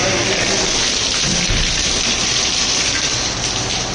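Dairy plant machinery running: a steady hiss with a low hum underneath, and a single thump a little under two seconds in.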